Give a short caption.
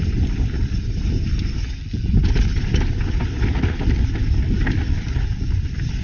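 Mountain bike descending a rough dirt and rock trail: tyres rolling and crunching continuously, with frequent short knocks and rattles from the bike over bumps and heavy wind rumble on the action camera's microphone.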